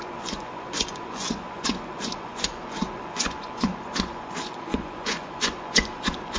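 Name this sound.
spatula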